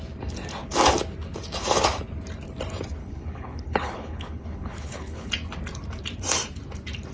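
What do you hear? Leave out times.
A person eating wide flat noodles in spicy soup close to the microphone.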